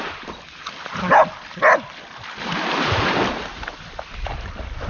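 Dog barking during play: two short barks about a second and a half and two seconds in, then a softer rushing noise around the middle.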